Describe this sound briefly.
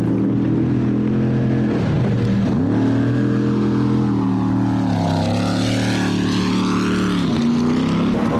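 Racing speedboat engines running hard as the boats pass at speed, the engine note dipping and climbing several times.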